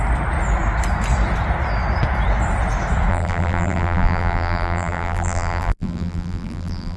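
Woodland ambience: a steady rushing hiss with many short, thin, high-pitched calls of small birds scattered through it. The background drops abruptly and comes back quieter about six seconds in.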